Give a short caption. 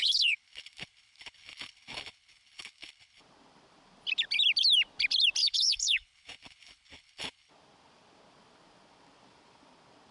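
Black-throated saltator (bico-de-pimenta) singing.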